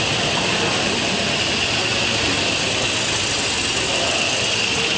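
Live-steam model locomotive running with a steady, unbroken hiss of steam as it hauls its coaches along the track.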